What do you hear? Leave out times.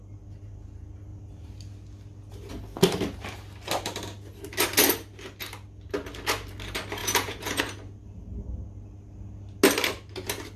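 Irregular metallic clicks and clinks of small brass fittings and a hose being handled and fitted at a refrigeration condensing unit, in clusters, over a steady low hum.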